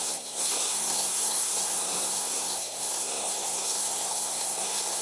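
Aerosol can of WWS acrylic static grass layering spray hissing in one long, steady spray over the static grass, with a brief break about half a second in.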